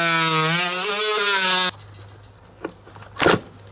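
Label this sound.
multi-tool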